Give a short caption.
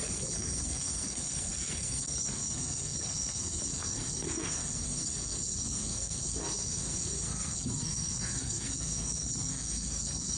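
Night insects, crickets, chirring steadily in a high, pulsing drone, with a few faint clicks from handling close by.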